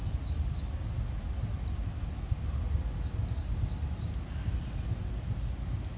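Steady high-pitched insect chorus, shrill and unbroken, over a low rumble.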